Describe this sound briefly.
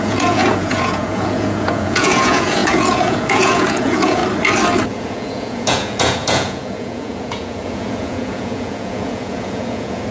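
Long steel ladle stirring watery curry gravy in a large aluminium pot, sloshing liquid with repeated clinks and scrapes of metal on metal.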